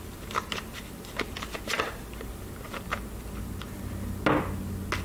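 A tarot deck being shuffled by hand, with irregular soft slaps and flicks of the cards. The loudest slap comes about four and a half seconds in.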